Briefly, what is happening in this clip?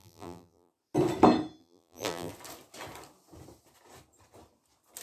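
Steel crowbar levering up old wooden floorboards: irregular cracks, creaks and knocks of wood and metal.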